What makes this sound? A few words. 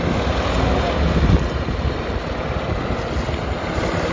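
excavator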